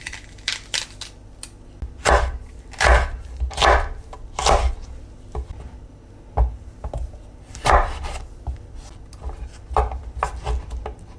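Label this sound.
frying egg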